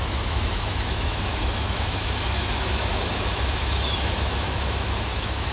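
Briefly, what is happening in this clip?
Wind on the microphone: a steady low rumble with a hiss over it, and a few faint high bird calls.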